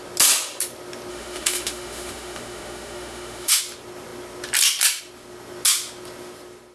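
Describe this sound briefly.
Tokyo Marui Hi-Capa 5.1 gas blowback airsoft pistol firing single shots.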